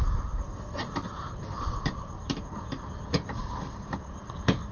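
A screwdriver prying and knocking at the metal clip hole behind a car's front bumper to bend it inwards: irregular sharp clicks and knocks over a low rumble.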